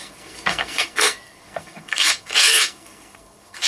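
Makita 18V cordless impact driver test-run with no load after reassembly. After a couple of light clicks, it gives short trigger pulls: the motor whines up quickly and holds its pitch for a moment each time, about three times.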